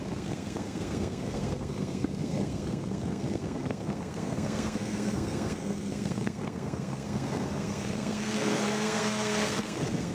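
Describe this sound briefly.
Gaui 330X quadcopter's brushless motors and propellers whirring in flight, heard from on board, the pitch rising and falling as the motors change speed.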